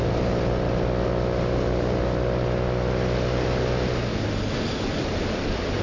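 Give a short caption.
Genuine Buddy 150cc scooter engine idling.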